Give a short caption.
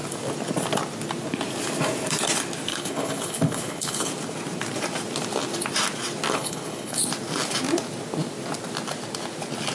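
A sheet of paper being folded and creased by hand.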